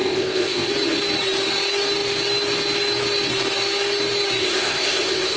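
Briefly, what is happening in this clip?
Electric hand mixer running steadily, beating egg yolks and sugar until pale.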